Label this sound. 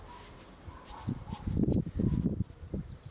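footsteps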